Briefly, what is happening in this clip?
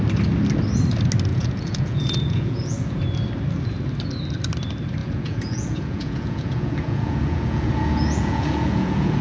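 Cats chewing dry kibble right at the microphone, with many short crunchy clicks. A few brief high chirps, like small birds, come through now and then.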